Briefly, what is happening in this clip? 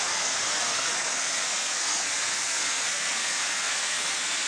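River water rushing out through an opened dam gate and churning below it, a steady loud rush, with the gate opened to pass ice downstream.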